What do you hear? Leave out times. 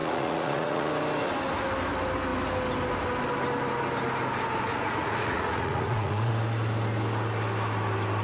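Turbocharged five-cylinder engine of a 550+ hp Volvo 850 T5R, heard from inside the cabin and pulling hard on track, its note rising and falling with the throttle.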